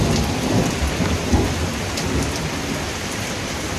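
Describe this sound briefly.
Heavy rain pouring steadily during a thunderstorm.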